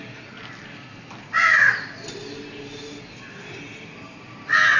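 A crow cawing twice, about three seconds apart.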